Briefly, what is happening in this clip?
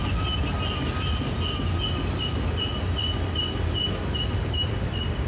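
Freight train's cars rolling down the grade through a sharp curve: a steady low rumble of steel wheels on rail.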